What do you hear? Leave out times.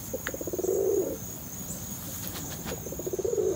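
Domestic pigeons cooing.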